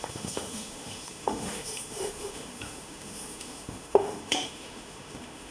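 Wooden spatula stirring and scraping a thick prawn masala in a pot, over a light sizzle of the frying masala. There are a few sharper scrapes against the pot, the loudest two together a little after the middle.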